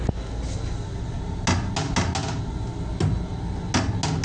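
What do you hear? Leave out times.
Steady low rumble of a train car.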